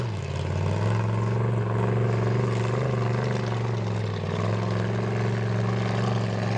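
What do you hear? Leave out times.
Ford 460 big-block V8 mud truck engine on open headers, running under load at steady revs with a few brief drops in pitch.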